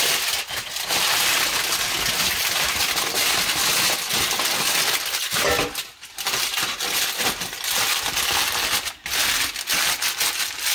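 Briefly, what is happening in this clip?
Aluminium foil crinkling and crackling as hands fold it over and press it down around a wrapped fish, going on and off with short pauses.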